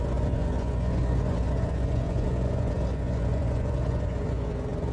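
A vehicle engine running steadily with a low, even drone.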